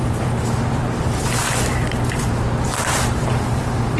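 Gloved hands pulling raw beef chuck short ribs back from the bone, giving a faint soft swish about one and a half seconds in and a short sharp sound about three seconds in, over a steady low room hum.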